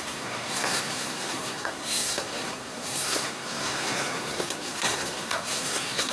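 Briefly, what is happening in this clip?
Copper tissue foil being folded and creased by hand.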